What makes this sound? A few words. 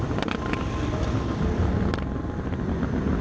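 motorcycle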